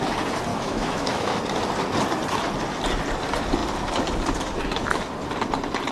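Steady hum of a tram standing at a stop with its doors open, with footsteps clicking on the platform paving. The hum drops a little about five seconds in, and the footsteps stand out more after that.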